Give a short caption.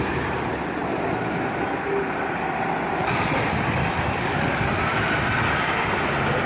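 Prevost X3-45 coach's Detroit Diesel Series 60 straight-six diesel engine running steadily as the bus pulls away.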